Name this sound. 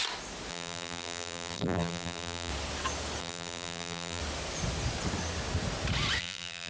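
cordless drill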